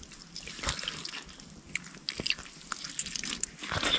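A person biting and chewing a fire-roasted chicken leg close to the microphone: quiet scattered smacks and small crunches, coming more closely together near the end.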